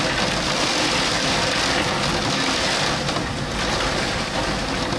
Soundscapes > Nature
Moderate raindrops against a window, clear and repetitive pattern.
wet, weather